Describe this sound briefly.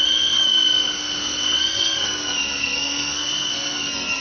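Electric fishing reel's motor winding in line under load.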